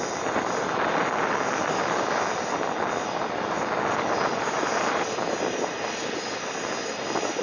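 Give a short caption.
Jet engine noise.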